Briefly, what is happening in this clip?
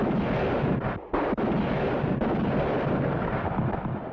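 Gunfire from a Western playing on the television: a few sharp shots, each trailing off in a long rumble.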